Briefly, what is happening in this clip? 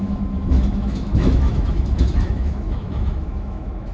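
Cabin ride noise aboard a Heuliez GX337 Linium electric bus on the move. A low road rumble carries a faint steady hum.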